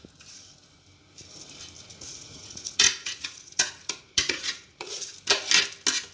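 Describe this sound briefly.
Metal couscoussier steamer basket clinking, knocking and scraping against a glazed clay dish as steamed vermicelli is tipped and scraped out of it. The clinks come irregularly, with one louder knock late on.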